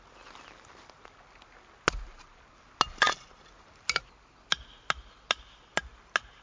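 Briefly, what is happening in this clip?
Kindling being split on a wooden chopping round, a blade driven through the wood by a wooden baton.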